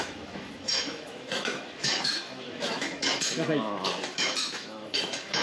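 Repeated sharp metallic clinks and clatter, irregularly spaced, with a faint voice in the background near the middle.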